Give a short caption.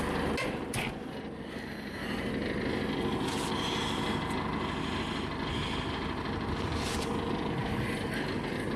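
MB trac 800's four-cylinder diesel engine idling steadily, heard from inside the cab.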